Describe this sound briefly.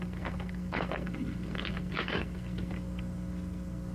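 Paper rustling as a telegram is opened and unfolded by hand.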